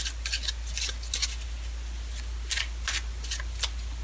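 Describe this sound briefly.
Tarot cards being shuffled and handled by hand: a scatter of light, quick card snaps and clicks, over a faint steady low hum.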